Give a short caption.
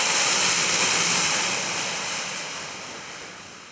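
The four turboprop engines and propellers of a C-130 Hercules as it rolls past along the runway just after touchdown.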